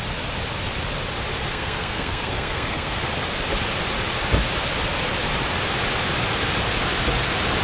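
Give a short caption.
Kuang Si Falls cascades: a steady rush of falling water that grows gradually louder.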